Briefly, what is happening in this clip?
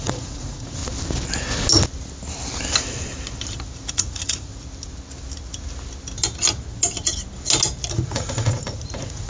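Metal clinks, taps and knocks of a spanner, screwdriver and painted steel parts being handled and bolted together while a small homemade wood lathe is assembled. The sharp clicks come irregularly throughout, some in quick clusters.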